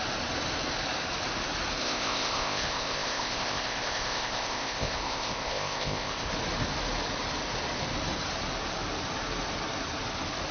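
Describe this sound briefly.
Heavy rain pouring down onto corrugated metal roofs: a dense, steady hiss.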